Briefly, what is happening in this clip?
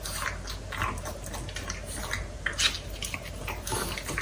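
A French bulldog eating small dry treats: faint, irregular crunching and chewing.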